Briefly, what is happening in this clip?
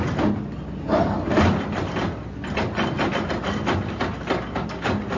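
Kobelco hydraulic excavator pushing a large boulder with its bucket over loose rock and soil: a dense, irregular clatter and crunching of stones over the machine's steady low engine running.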